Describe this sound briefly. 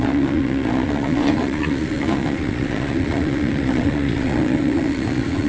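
Hidromek 102B backhoe loader's diesel engine running at a steady pitch while the backhoe arm digs soil, with a few short knocks from the bucket and linkage.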